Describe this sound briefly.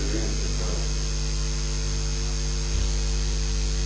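Steady electrical mains hum with a layer of hiss on a broadcast audio line carrying no programme sound, the dead air of a technical fault in the transmission.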